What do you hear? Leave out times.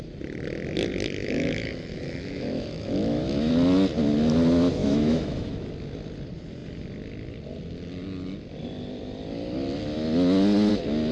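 Motocross bike engines running and revving, a Honda dirt bike's engine loudest. Its pitch climbs in repeated sweeps as it accelerates up through the gears.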